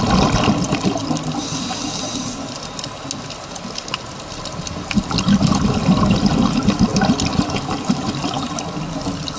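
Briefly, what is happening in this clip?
Scuba diver's regulator breathing heard underwater.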